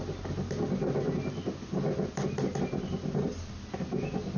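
Pen writing on paper close to the microphone, in three spells of strokes with short pauses between, with a few light ticks.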